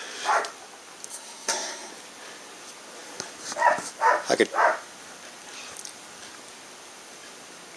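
A dog in the background making a few short, separate noises.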